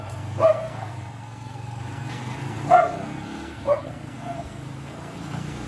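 Dog on a chain leash giving four short, high yips a second or two apart as it pulls ahead on a walk, over a steady low hum.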